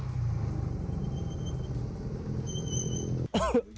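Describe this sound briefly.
Motorcycle engine running steadily at cruising speed, with wind and road noise.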